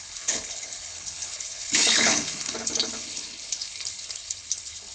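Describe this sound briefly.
Hot mustard oil with whole spices and garlic sizzling in a metal kadhai, while a metal spoon scrapes the tempering out in several strokes.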